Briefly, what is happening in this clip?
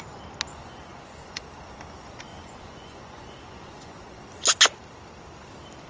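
A beagle puppy and a larger dog playing on a lawn.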